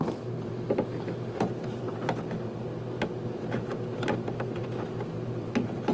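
Hands rummaging and handling objects and cables while searching for a power cord: scattered sharp clicks and knocks, about a dozen, over a steady low hum.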